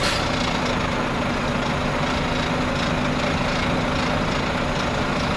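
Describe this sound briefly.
Heavy tractor unit's diesel engine running steadily as it slowly hauls a long multi-axle heavy-haul trailer past, with the rumble of its many wheels. Four short hisses of air, typical of air brakes, break through the drone.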